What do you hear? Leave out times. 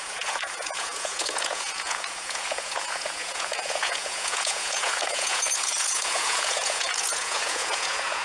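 Footsteps on dirt and gravel with irregular clicks and knocks of a body-worn camera and duty gear as the wearer walks.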